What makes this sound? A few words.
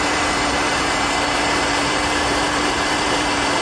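heat gun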